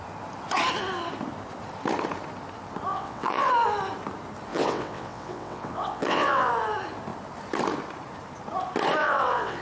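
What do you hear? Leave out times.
A long tennis rally.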